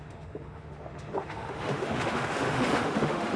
Sounds of the sea from the rock jetty. Here the mics were on the rocks, so the sound from above and below are almost equal in volume and harder to tell where one ends and another begins.
(zoom H4n internal mics)
Villefranche-sur-Mer, France, March 2015